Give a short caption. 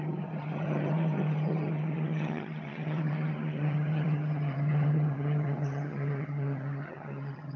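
An aircraft flying over.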